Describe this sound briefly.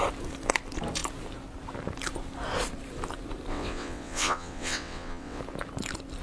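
Close-miked biting and chewing of a crusty fried scallion roll: irregular crunches and crackles, one after another, over a faint steady low hum.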